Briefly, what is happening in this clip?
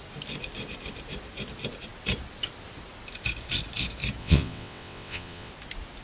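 Kitchen knife filleting a largemouth bass on a plastic cutting board: short scraping rasps as the blade works through the flesh, with scattered clicks and taps of the knife on the board.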